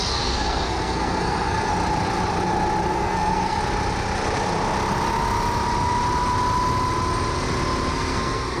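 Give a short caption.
Rental go-kart engine at full throttle around a lap, heard from the driver's seat.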